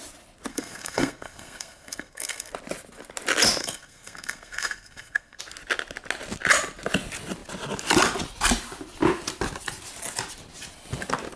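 Cardboard shipping box being opened by hand: irregular tearing and scraping of cardboard, with scattered taps and rustles as the lid flap is lifted.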